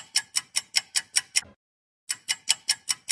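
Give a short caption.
A looped ticking track laid over the picture.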